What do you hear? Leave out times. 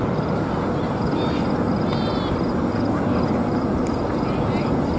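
Ballpark crowd ambience.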